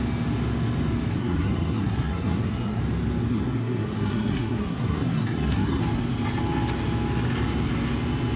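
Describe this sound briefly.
Case CX80 excavator's diesel engine running steadily under load, heard from inside the cab, with higher whining tones from the hydraulics coming and going as the bucket digs a trench.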